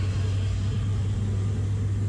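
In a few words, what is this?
rumble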